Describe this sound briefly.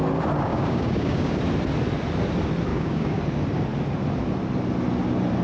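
Lamborghini Diablo's 5.7-litre V12 accelerating uphill through the gears.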